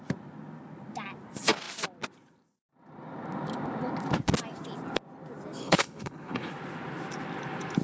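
Steady car-cabin road noise from a moving car, broken by several sharp knocks from the handheld recording device being handled. The sound drops out completely for about half a second around three seconds in.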